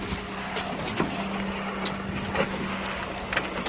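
Water sloshing against a boat's hull, under a steady low hum that stops near the end, with scattered small knocks and clicks.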